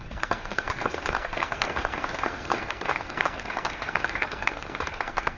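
Seated audience applauding: dense, steady clapping from many hands.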